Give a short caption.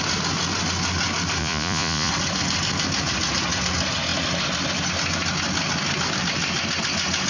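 Diesel engines of heavy earthmoving machines (hydraulic crawler excavators and a crawler bulldozer) running steadily under load.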